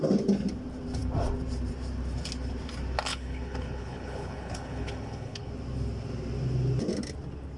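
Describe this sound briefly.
Engine oil being poured from an upended bottle into the oil filler of a Toyota HiAce diesel engine.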